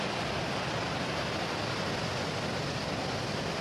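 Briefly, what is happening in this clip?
Waterfall.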